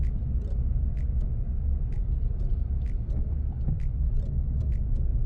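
Steady low engine and road rumble heard from inside a moving Suzuki Swift Sport (ZC32S), with scattered sharp ticks a few times a second.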